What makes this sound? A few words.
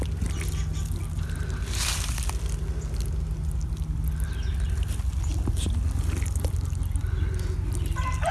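rooster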